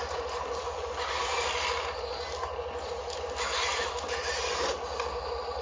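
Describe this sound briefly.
Small electric motors and gears of radio-controlled Huina construction models (excavator and dump truck) whirring steadily, with repeated gritty scraping and rubbing of soil and stones.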